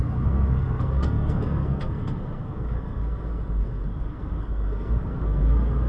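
Steady low rumble of a truck's engine and road noise, heard inside the cab while driving.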